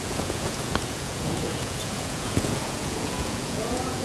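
Steady hiss with a faint click about a second in and a brief soft knock a little past halfway, as a hand-held chakli press is worked to squeeze dough out onto butter paper.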